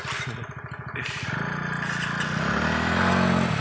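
Small single-cylinder scooter engine chugging at low revs, then revving up from about one and a half seconds in as the scooter is spun around on loose dirt, and easing off near the end.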